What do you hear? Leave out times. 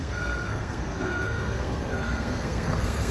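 Gothenburg tram running, a steady low noise with wind on the microphone and a few short, faint high tones now and then.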